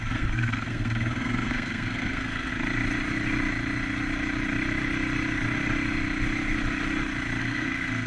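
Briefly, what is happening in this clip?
Dirt bike engine running under load on rough trail, its revs rising and falling continuously, with clatter from the bike over bumps and a few louder knocks.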